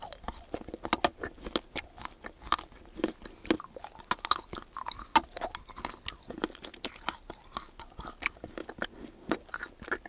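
A person chewing a bite of an edible spoon close to the microphone, with many quick, irregular sharp clicks.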